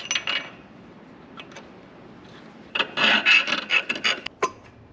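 Round file rasping back and forth through the hole of a metal washer clamped in a bench vise, enlarging the hole. A short spell of filing at the start, then a quick run of strokes from about three seconds in.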